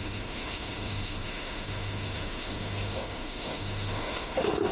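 Rice, pepper and garlic frying in olive oil in a nonstick frying pan: a faint, steady sizzle over a low hum. A couple of light knocks come near the end.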